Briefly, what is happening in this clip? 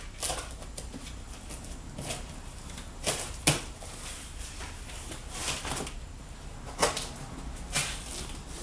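Long cardboard shipping box being opened by hand: a knife slitting its packing tape and the flaps being pulled back, giving scattered sharp clicks and knocks among stretches of cardboard rustling and scraping, over a low steady hum.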